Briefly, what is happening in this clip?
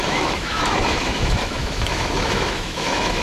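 Wooden dog sled's runners sliding over packed snow while a dog team pulls it along.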